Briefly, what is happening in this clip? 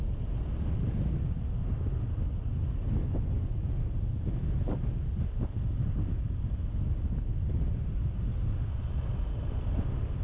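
A car driving along a road: steady low rumble of wind buffeting the microphone, mixed with tyre and road noise.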